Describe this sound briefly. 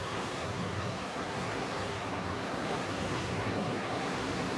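Ceasefire water mist kitchen fire suppression system discharging onto a kitchen fire.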